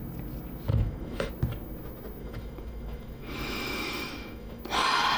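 A woman stifling a fit of giggles: a couple of light knocks about half a second in, a soft breath out through the nose a little past halfway, then a louder burst of held-in laughter through the nose near the end.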